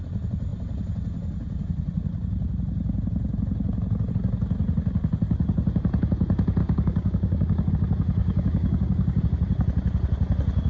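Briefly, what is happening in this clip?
Boeing CH-47D Chinook tandem-rotor helicopter running at flight power: a fast, even rotor beat over a steady engine noise, with a faint turbine whine.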